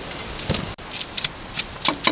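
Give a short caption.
Large cleaver cutting and chopping a fresh bamboo shoot on a wooden chopping block: sharp knocks of the blade on the wood, often in quick runs. Insects chirr steadily and high-pitched underneath.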